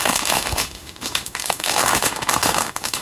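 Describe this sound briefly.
Foil wrapper of a 2020 Topps Opening Day trading-card pack being torn open by hand and crinkling, in two bouts of rustling.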